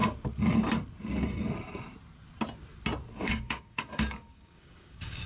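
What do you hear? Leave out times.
Hinged cast iron potato cooker being opened out and handled: a string of clanks, knocks and scrapes as the heavy halves and handle are moved and set down on the board.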